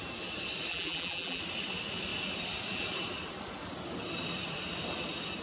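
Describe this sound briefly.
Jet engines of a taxiing Boeing 787-8 (General Electric GEnx turbofans) running at taxi power: a steady low rumble under a high hiss.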